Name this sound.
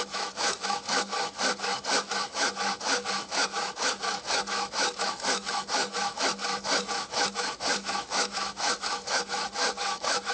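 hand saw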